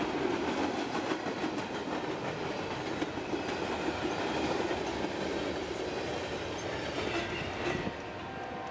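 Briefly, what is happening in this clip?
Canadian National freight train passing at speed.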